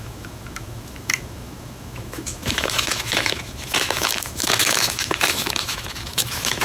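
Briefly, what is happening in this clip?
A few light clicks.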